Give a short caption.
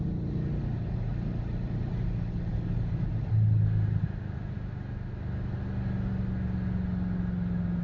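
Corvette V8 engine heard from inside the cabin while driving on track and slowing from about 60 to 30 mph.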